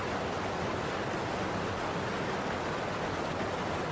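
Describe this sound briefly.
Steady rush of a waterfall and shallow river rapids: an even hiss of water with no distinct splashes.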